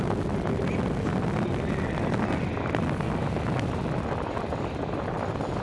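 Steady rush of air on a moving microphone together with the hum of track-bike tyres rolling on wooden velodrome boards at speed.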